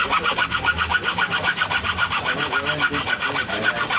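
Rapid, even scraping strokes, about five a second, from a cobbler working a shoe against the wooden board on his lap.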